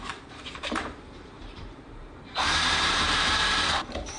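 Cordless drill driving a screw through the metal mounting plate of a wooden furniture leg, one steady run of about a second and a half, after a couple of light clicks.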